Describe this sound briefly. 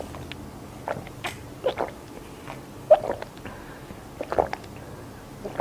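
A person gulping a drink from a plastic bottle, close to the microphone.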